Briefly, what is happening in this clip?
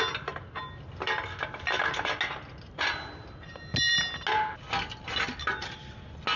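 Metal fence stretcher being loosened and unhooked from tensioned woven-wire fence: a string of metallic clinks and clanks.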